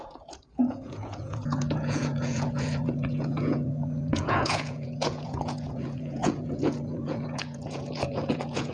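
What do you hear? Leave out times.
Close mukbang eating sounds: wet chewing and crunching of crispy fried egg with sambal and raw vegetables, with many small mouth clicks and smacks.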